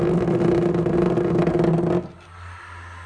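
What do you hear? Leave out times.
Niagara Model 11 hand-held electric massager switched on.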